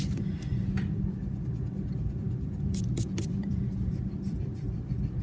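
Drawing sounds on paper: a clear plastic ruler brushing across the sheet at the start, then a few short scratchy wooden-pencil strokes around two and a half seconds in, over a steady low hum.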